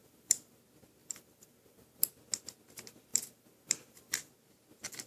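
Scissors blades snapping shut on fishing line again and again: about ten sharp clicks at uneven intervals, without the line yet cut through.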